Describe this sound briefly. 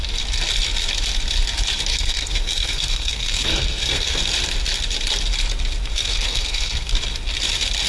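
Plastic snack bags crinkling and rustling in spells as they are handled while a snack vending machine is being stocked.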